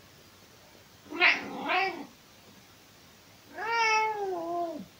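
Elderly tabby cat meowing twice: a short two-part call about a second in, then a longer meow that falls in pitch at the end.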